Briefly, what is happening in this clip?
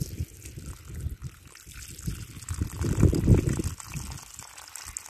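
Water from a siphon hose's outlet pouring steadily onto wet, grassy ground, with irregular low rumbles on the microphone coming and going.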